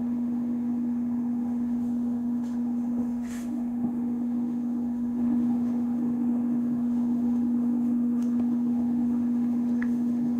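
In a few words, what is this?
hum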